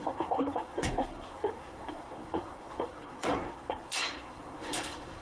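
Screw caps being popped off the roof-hatch trim with a hand tool: a run of light clicks and ticks, with sharper snaps about a second, three and a half and four seconds in.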